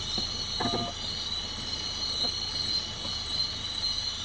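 A steady chorus of night insects, crickets, trilling in pulsing high-pitched bands, with a brief pitched sound about a second in.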